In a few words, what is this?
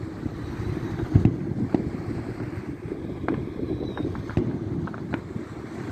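fireworks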